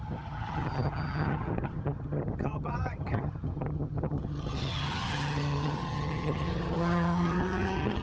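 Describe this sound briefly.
A propeller aeroplane flying overhead.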